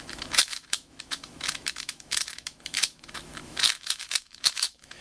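Plastic layers of a MoYu WeiSu 4x4x4 speed cube being turned by hand: an irregular run of sharp clacks and clicks as layers snap through their turns, some forced through while others are offset to test corner cutting.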